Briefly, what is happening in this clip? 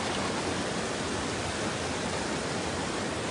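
White-water rapids of a rocky brook rushing over boulders.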